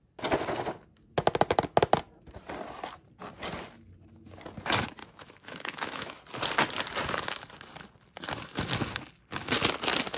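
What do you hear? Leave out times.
Plastic and foil snack wrappers crinkling and being torn open by hand in irregular bursts, including a foil bag of cheese crackers being rustled through and a clear cellophane cookie wrapper being crinkled.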